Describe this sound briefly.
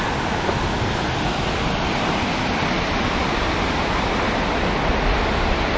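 Steady rush of a waterfall and whitewater mountain stream.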